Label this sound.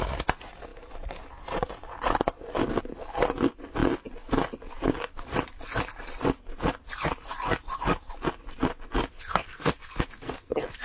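ice eating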